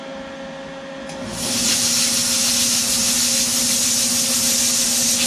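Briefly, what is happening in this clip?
A plasma cutter hums steadily.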